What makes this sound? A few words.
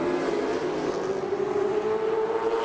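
race car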